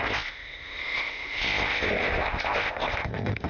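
Churning water and bubbles heard through an action camera's waterproof housing under the surface: irregular sloshing and splashing with many small pops. It eases for about a second near the start, then turns into a dense, busy rush.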